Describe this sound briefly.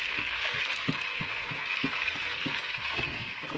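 Hot cooking oil sizzling in a large pot over a wood fire.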